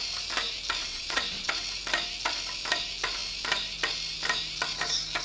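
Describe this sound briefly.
Hacked Hexbug Spider robot walking.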